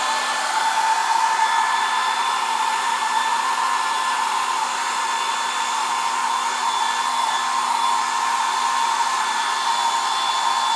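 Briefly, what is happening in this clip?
Handheld hair dryer running continuously, a steady rush of blown air with a constant motor whine over it.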